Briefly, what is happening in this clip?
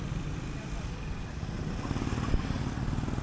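Roadside traffic: motorcycles, tricycles and cars running past on the street in a steady low rumble.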